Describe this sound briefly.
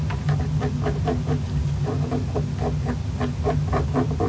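Rapid dabbing and tapping of a paint tool against a stretched canvas on an easel.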